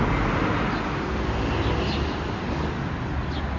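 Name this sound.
traffic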